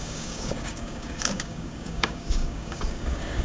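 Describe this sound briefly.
A handful of short, sharp clicks and taps spaced irregularly over a low steady room hum.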